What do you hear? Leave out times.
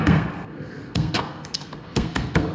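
Rubber mallet striking a wood chisel to chip bark off an alder root slab.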